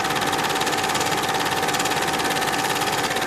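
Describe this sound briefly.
Film projector running: a steady mechanical whir with a constant whine, unchanging throughout. None of the shot-put action is heard.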